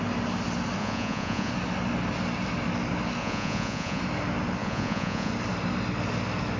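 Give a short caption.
Steady heavy diesel drone of a New Holland FX300 self-propelled forage harvester at work, mixed with a New Holland tractor's engine as it tows a silage trailer close alongside.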